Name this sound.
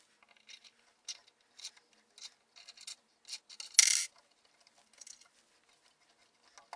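cordless drill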